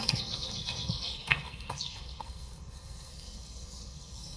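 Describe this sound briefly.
A bird singing.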